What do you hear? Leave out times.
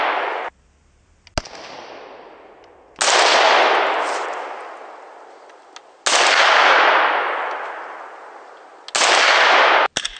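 Arsenal SLR-104FR, an AK-74-pattern rifle in 5.45x39mm, fired in single semi-automatic shots at a slow, uneven pace, each loud report trailing off in a long echo. About five sharper, shorter cracks with a brief ring fall between the loud shots.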